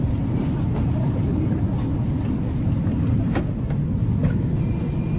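A steady low rumble with scattered light clicks and knocks, and a faint high steady tone near the end.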